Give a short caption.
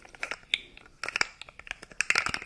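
Segmented plastic toy bent and twisted in the fingers close to the microphones. Its joints give a quick, irregular run of small clicks and rattles.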